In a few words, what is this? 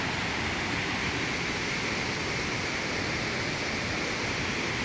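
waterfall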